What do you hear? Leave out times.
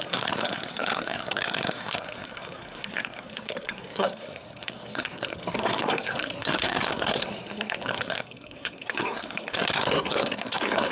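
Specialized Stumpjumper mountain bike clattering and rattling over a bumpy dirt trail, picked up through its frame-mounted camera: sharp knocks and tyre noise come in rough bouts.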